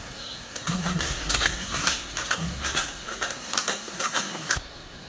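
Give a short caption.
Plastic plug trays clattering as they are handled and pressed down onto trays filled with peat-moss potting mix to make the seed holes: a few dull thumps.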